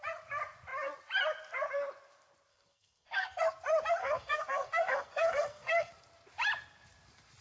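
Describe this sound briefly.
A pack of rabbit hounds baying in chase, a rapid run of high yelps on the rabbit's track.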